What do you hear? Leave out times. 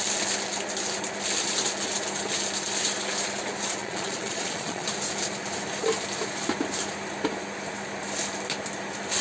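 Plastic packaging bags crinkling and rustling while a plastic mixer grinder base and jar are handled, with a few light knocks of the plastic parts against the counter. A steady low hum runs underneath.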